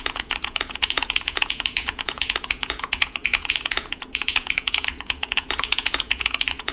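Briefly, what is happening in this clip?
Fast, continuous typing on a Lin Works Whale75 mechanical keyboard with Gateron 8008 Ink linear switches on a polycarbonate plate and IFK Graen keycaps.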